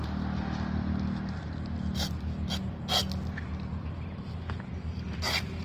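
A sickle blade scraping and chopping at a date palm's fibrous leaf bases: four short, sharp cuts a second or so apart, the loudest about three seconds in, over a faint low drone.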